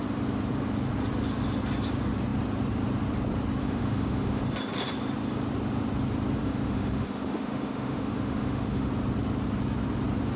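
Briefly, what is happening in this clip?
Engine of the Tuula II wooden water bus running with a steady hum, heard from the deck.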